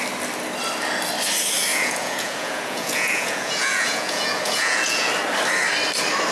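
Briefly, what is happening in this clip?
Hand mixing rice and fish curry on a steel plate, with wet squishing, light clicks against the plate and chewing.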